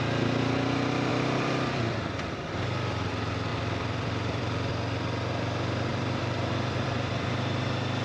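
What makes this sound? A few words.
motorcycle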